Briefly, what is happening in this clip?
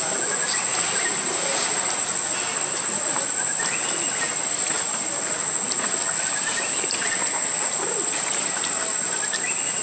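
Forest ambience: a steady high-pitched insect drone, with faint short chirps and soft scattered rustles and clicks in the leaf litter.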